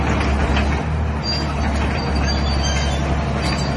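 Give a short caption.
Fiat Hitachi FH300 excavator's diesel engine running under hydraulic load as the boom and bucket are raised and lowered.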